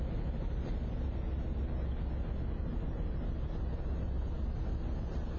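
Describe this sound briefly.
Large passenger ferry underway, heard from its open deck: a steady low rumble with heavy wind noise on the microphone.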